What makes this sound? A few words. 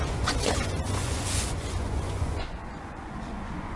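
footsteps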